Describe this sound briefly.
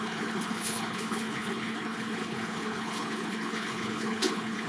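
Electric welding arc on anodized aluminium, a steady buzzing hiss with a couple of brief sharp crackles.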